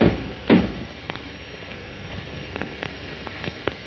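Two sharp thumps about half a second apart just after the start, then the steady crackly hiss of an old film soundtrack with a few faint clicks.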